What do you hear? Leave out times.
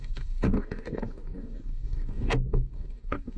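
Underwater sound picked up through a camera housing: a steady low rumble of moving water with gurgling, and sharp knocks and clicks scattered throughout.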